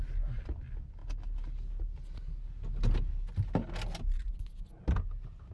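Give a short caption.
A vehicle's low rumble heard inside the cab.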